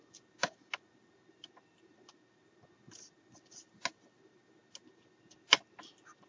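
A thin metal blade prying a 3D-printed ABS nose cone off the tape-covered build plate of a MakerBot Thing-O-Matic: a handful of sharp clicks and small taps, the loudest about five and a half seconds in, over a faint steady hum.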